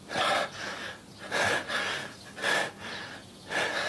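A man breathing in heavy gasps, four ragged breaths a little over a second apart, the laboured breathing of someone in pain from a fresh bleeding wound.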